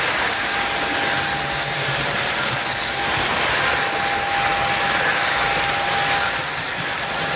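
Fleischmann model low-loader freight wagons rolling past on the track: a steady rushing of small metal wheels on rails, with a faint steady whine that comes and goes.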